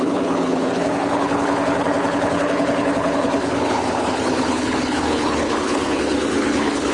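Ford Mustang GT's Gen 1 Coyote 5.0 V8 idling steadily after a cold start, loud through its exhaust.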